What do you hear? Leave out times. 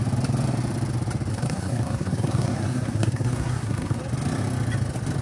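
Small ATV engines running together as a four-wheeler tows a Honda Big Red three-wheeler stuck in mud on a strap.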